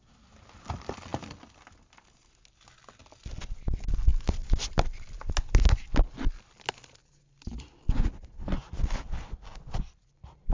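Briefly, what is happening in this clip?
Bare hands squeezing and crushing crumbled gym chalk: a dense, dry crunching and crackling of breaking chalk pieces and powder.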